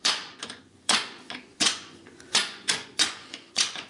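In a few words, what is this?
clicking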